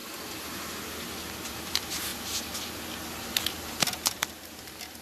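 Handling noise: a few sharp clicks and knocks, one about two seconds in and a quick cluster around four seconds in, over a steady low hum of workshop background.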